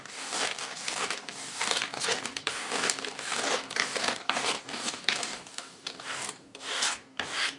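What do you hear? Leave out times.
Plastic card rubbing and scraping across vinyl peel-and-stick wallpaper to smooth it onto a wooden panel and press out air bubbles, in many quick strokes, with the paper liner crinkling as it is peeled back.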